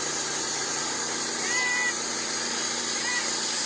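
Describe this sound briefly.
Wood-Mizer LT15 portable band sawmill running steadily, its engine and band blade at speed as the head starts its cut into a cherry log.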